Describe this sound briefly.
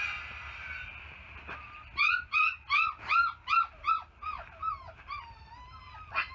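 Young puppies whimpering and yipping.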